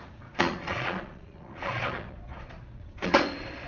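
Old Kinetic Honda scooter's electric starter cranking its two-stroke engine in three short rasping bursts without the engine catching. The owner thinks it will not fire on the starter because it has stood unused for many days with the choke off.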